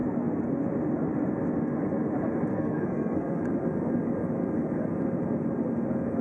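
Steady cabin noise inside an Airbus A320 in flight: the engines' drone and the rush of air over the fuselage, with a faint steady hum running through it.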